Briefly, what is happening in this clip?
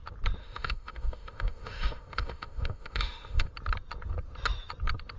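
Footsteps of a trail runner on a steep mountain climb: a quick, even run of steps over a steady low rumble.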